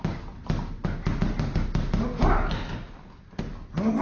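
Boxing gloves striking a heavy punching bag: a quick run of about a dozen light volume punches, with louder heavy shots about two and a half seconds in and near the end. The harder shots come with forceful voiced exhales.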